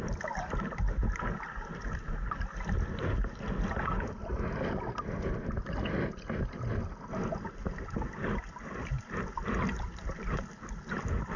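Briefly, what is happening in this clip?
Underwater sound picked up by a submerged action camera while snorkeling: muffled water rushing and gurgling around the housing, with frequent knocks and bumps as the swimmer moves.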